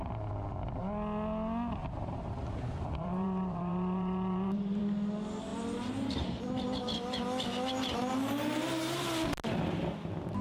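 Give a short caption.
Audi Sport quattro S1 rally car's turbocharged five-cylinder engine, heard from inside the cockpit, revving up and dropping back through gear changes while driven hard on a loose dirt track.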